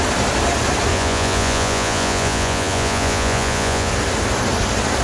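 Computerised multi-head embroidery machines running: a steady, even mechanical noise.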